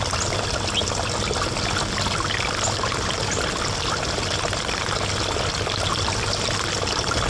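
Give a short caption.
Water trickling steadily into a small rocky pond, with brief splashes from small birds bathing in the shallows.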